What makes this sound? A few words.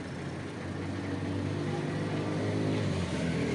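tractor engine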